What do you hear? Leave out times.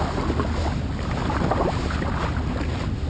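Wind rumbling on the microphone.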